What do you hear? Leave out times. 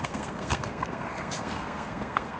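Apartment front door and its lock being handled: a run of clicks and knocks.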